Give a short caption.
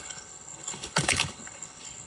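Water splashing and handling knocks as a gill net is hauled and fish are taken out over the side of a wooden boat.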